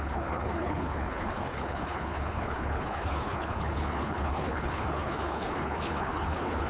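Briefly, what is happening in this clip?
Steady outdoor background noise with a low rumble, and a few faint clicks.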